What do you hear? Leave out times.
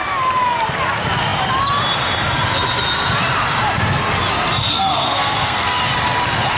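Steady din of a large hall with several volleyball courts: many overlapping voices from players and spectators, and volleyballs being hit and bouncing on the courts.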